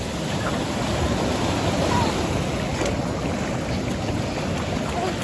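Sea waves breaking and foamy surf washing up over the sand, a steady rushing noise.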